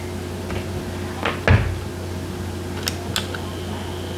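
Small electric mini heater set down on a table with two knocks about one and a half seconds in, then two light clicks, after which the heater starts running with a steady high-pitched whine and fan hiss.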